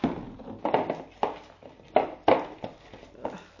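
Thickened slime being kneaded by hand and stirred with a spatula in glass bowls: a run of short, irregular sticky squelches and clicks, about two a second.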